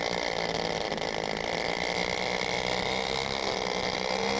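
Engines of a twin-engined radio-controlled B-25 Mitchell scale model running steadily at high throttle as it rolls down the runway on its takeoff run.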